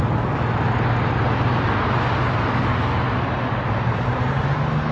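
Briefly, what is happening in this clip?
Wind rushing over the microphone and road noise while riding a bicycle, with a steady low drone underneath.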